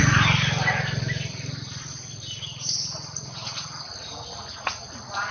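Steady high-pitched drone of insects, with a low hum that fades out about four seconds in.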